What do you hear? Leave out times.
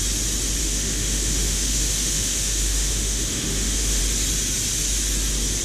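Compressed-air paint spray gun hissing as it sprays.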